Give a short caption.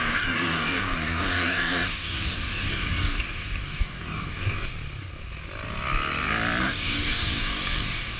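Motocross bike engine revving hard, rising and falling again and again through gear changes as the bike is ridden round a dirt track, heard from a helmet-mounted camera with wind buffeting the microphone.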